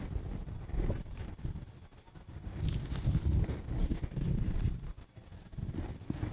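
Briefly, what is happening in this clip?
A flat brush scrubbing watercolor onto a pre-gessoed canvas.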